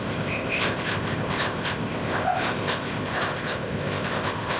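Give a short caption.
A train rolling past, its wheels clicking rapidly and steadily over the rail joints.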